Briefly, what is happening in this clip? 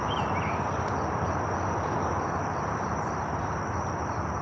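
Insects trilling steadily at a high pitch over an even outdoor background hiss.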